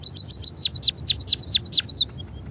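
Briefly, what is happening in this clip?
White-headed munia singing.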